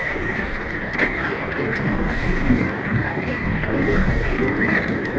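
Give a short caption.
Steady underwater bubbling and gurgling water, with many small pops.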